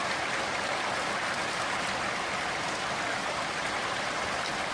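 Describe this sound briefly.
Steady rain falling on a window and roof, an even hiss of many drops.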